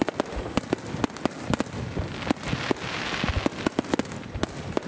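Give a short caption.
Large star mine fireworks barrage.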